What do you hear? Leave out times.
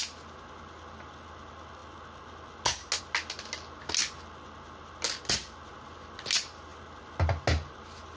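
Tokyo Marui SAA.45 gas airsoft revolver firing through a chronograph.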